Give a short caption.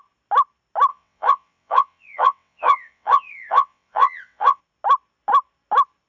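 White-breasted waterhen call played on a loop through a small portable speaker as a lure.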